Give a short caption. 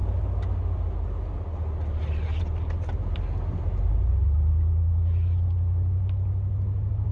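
Pickup plow truck's engine running under load as heard in the cab.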